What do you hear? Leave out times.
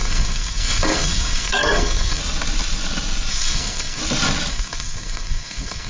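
Tomahawk and filet mignon steaks sizzling on a charcoal grill over glowing coals, a steady hiss of searing meat with a few short sharp crackles.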